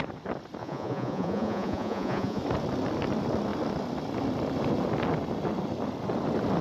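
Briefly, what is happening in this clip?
Wind buffeting the microphone of a moving vehicle.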